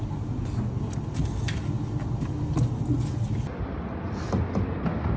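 Cafe counter noise: a few sharp knocks and clatter over a low hum, then about four seconds in it gives way to steady outdoor street noise with light traffic.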